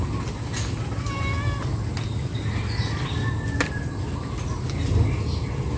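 A few short, faint animal calls, each about half a second long, over a low steady rumble.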